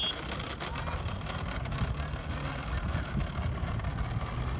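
Steady, uneven low rumble of outdoor background noise, with no single event standing out.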